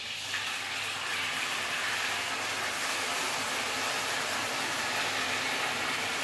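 Pieces of coated food frying in hot oil in a pan: a steady sizzle that grows louder a little under half a second in.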